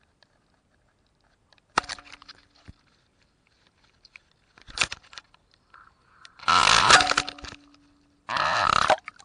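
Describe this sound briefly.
Fishing line running through fingers, heard through a camera rig hanging on the line as loud, short rasping bursts.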